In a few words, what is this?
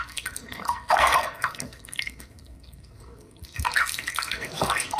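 sink water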